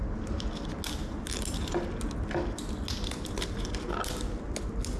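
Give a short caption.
Macaws cracking and chewing seeds and peanuts with their beaks, making many short crunches and clicks.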